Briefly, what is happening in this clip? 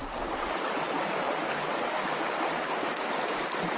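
Shallow bush creek running over stones.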